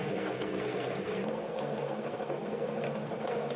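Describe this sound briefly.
Glowing-hot metal ball sizzling and crackling against the material it rests on, with scattered small pops and a steady hum underneath.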